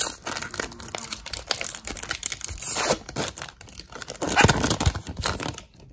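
A foil Magic: The Gathering Zendikar Rising booster pack wrapper being torn open and crinkled by hand. It crackles for about six seconds, with the loudest tearing around three and five seconds in, then stops.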